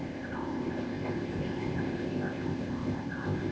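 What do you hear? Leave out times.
Trenitalia Frecciarossa high-speed train rolling slowly past the platform: a steady rumble of wheels on rail and running gear, with a faint steady high whine over it.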